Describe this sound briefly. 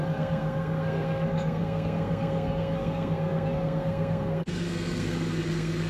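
John Deere 8530 tractor's six-cylinder diesel engine running steadily under load, pulling a seven-bottom moldboard plough through the soil. Its note rises.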